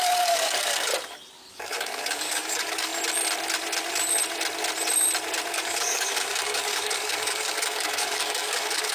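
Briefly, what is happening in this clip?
Toyota 9060 electric sewing machine stitching through fabric: motor whine with a fast, even needle clatter.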